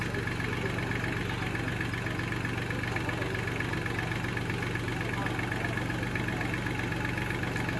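Diesel engine of a Massey Ferguson 6028 four-wheel-drive tractor running steadily at a constant speed.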